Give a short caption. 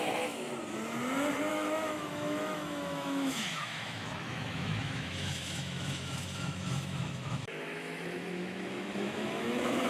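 Barra-powered Ford Cortina drag car's engine revving, its pitch repeatedly climbing and falling.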